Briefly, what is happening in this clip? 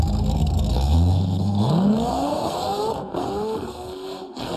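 Corvette V8 exhaust with a deep idle rumble.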